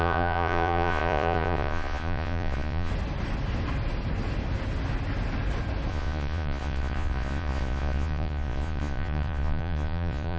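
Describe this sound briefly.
Loaded coal hopper cars rolling past with a steady, loud rumble.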